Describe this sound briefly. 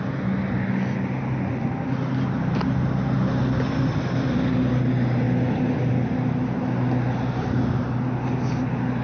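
Street traffic.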